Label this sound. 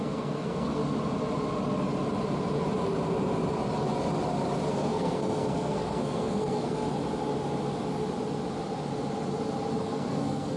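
train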